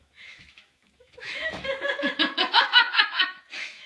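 A person laughing: a quiet start, then from about a second and a half in a loud, rapid run of laughter that breaks off near the end.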